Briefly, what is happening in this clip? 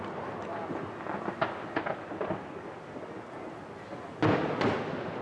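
Aerial fireworks shells bursting at a distance, their booms echoing like thunder.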